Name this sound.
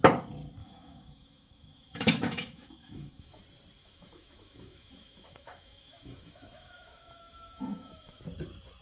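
knife chopping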